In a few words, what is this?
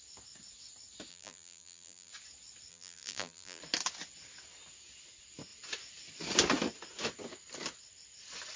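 leaves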